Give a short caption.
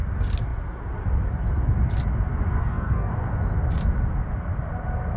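Swiss Bombardier CS100's twin Pratt & Whitney PW1500G geared turbofans at takeoff power as the jet climbs out.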